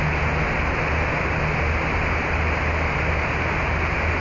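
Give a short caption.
Steady rushing outdoor ambience with a low, uneven rumble underneath, unbroken throughout.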